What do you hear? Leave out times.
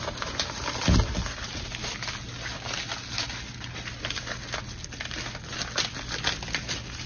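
Plastic bubble wrap crinkling and rustling as it is cut open and pulled off by hand.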